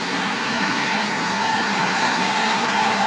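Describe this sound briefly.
Bombardier CRJ900 regional jet's two rear-mounted General Electric CF34 turbofans running at taxi power, a steady jet whine with high tones that grows steadily louder as the aircraft rolls closer.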